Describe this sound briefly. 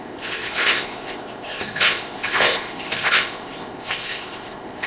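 Thin Bible pages being leafed through at a pulpit.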